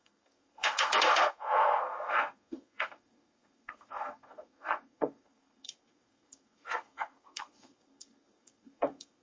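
Small magnetic balls clicking and snapping together as they are handled and folded into a cube: a quick run of about six sharp clicks half a second in, then a short rattle and scattered single clicks. A rush of noise fades out at the very start.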